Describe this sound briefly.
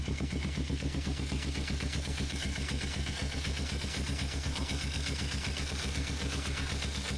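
Kawasaki motorcycle engine running through an aftermarket racing exhaust.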